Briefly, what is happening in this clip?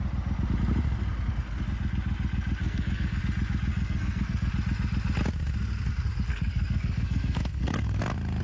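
Triumph Thunderbird Storm 1700 cc parallel-twin motorcycle running just after start-up: a steady, deep idle throb through its chrome exhaust.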